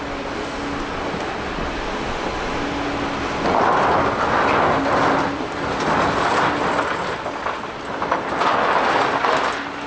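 Liebherr LH60 material handler running with a steady engine hum as its clamshell grab digs into crushed stone in a rail wagon. Three loud rushes of scraping, rattling stone come about three and a half, five and a half and eight and a half seconds in as the grab bites and closes.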